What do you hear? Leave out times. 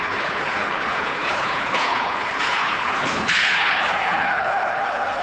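Ice hockey game sounds on a rink: a steady wash of skate and rink noise.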